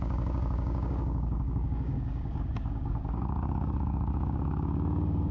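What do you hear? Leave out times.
Harley-Davidson Milwaukee-Eight V-twin touring motorcycle running loud on the move, pulling away in first gear with no clutch lever as the Rekluse automatic clutch takes up drive.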